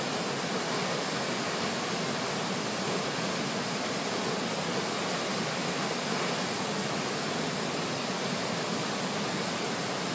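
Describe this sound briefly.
Waterfall in flood, a heavy volume of water falling down a rock cliff with a steady rushing noise.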